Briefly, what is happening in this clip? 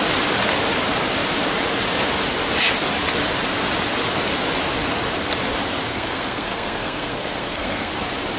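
Nylon cable ties being pulled tight around cables on a bicycle frame.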